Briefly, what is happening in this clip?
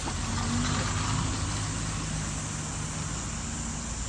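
Parked car's engine idling steadily.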